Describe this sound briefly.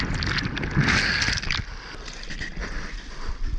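Ocean water splashing and rushing around a camera held at the water's surface as a bodyboarder paddles through small waves, with sharp knocks of water hitting the camera.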